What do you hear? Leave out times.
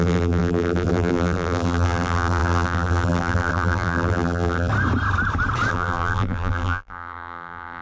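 Police motorcycle siren sounding in fast, repeated rising sweeps over engine and road noise.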